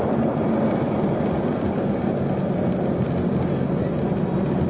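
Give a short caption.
Cabin noise inside an Embraer ERJ-135 regional jet rolling on the ground after landing: a steady rumble and rush from its Rolls-Royce AE3007 turbofans at low thrust, with faint high engine whine that grows clearer in the later part.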